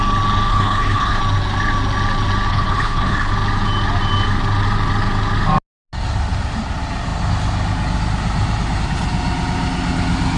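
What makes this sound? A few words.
bus engine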